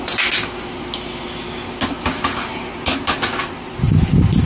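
Light clicks and knocks from hands handling a bicycle wheel and its freshly pumped-up tyre, with a low rubbing rumble near the end as the knobby tyre is gripped. A faint steady hum runs underneath.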